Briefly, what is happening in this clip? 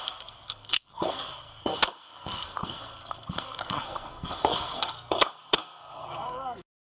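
Springfield XD(M) semi-automatic pistol fired rapidly, shots often coming in quick pairs, about fifteen in all. Between the strings of fire there is scuffling movement noise as the shooter moves between positions.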